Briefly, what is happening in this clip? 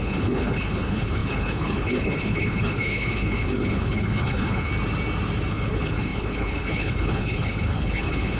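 Fishing boat's inboard engine running steadily under way, a deep even drone with no change in speed.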